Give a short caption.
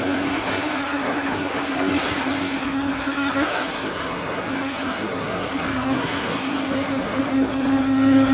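Jet airliner engines running.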